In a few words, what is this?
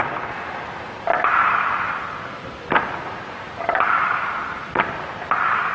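cracks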